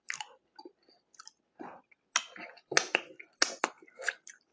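Close-up mouth sounds of a person chewing a mouthful of ground pork mac and cheese burger: wet smacks and clicks, sparse at first and coming thicker and louder from about halfway on.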